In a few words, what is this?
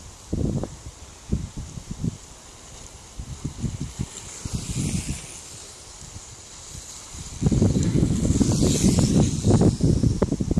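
wind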